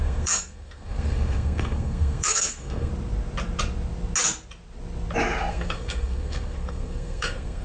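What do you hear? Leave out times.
Hand tools clicking and clinking against metal, a hex key and wrenches knocking at irregular intervals, as a rusted-in bolt holding a Mantis tiller's gas tank is worked at. The clicks are sharp and short.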